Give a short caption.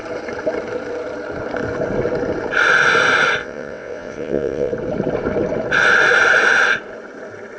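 A scuba diver breathing through a regulator underwater.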